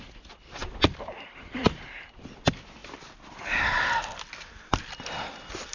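Hatchet blows chopping through a thin, dry sapling to cut a stake: about five sharp strikes, a second or so apart, with a short scuffing noise between the fourth and the last.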